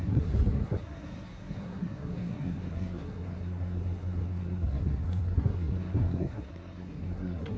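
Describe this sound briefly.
A boat engine droning steadily, its pitch shifting a little in steps.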